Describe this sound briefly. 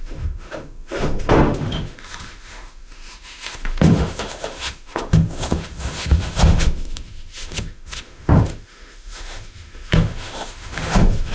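A series of irregular thuds and knocks, some sharp and some dull, with no steady rhythm.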